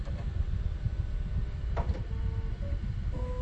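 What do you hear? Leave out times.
3D printer at work: a steady low hum underneath, with stepper motors giving short pitched whines as the axes move.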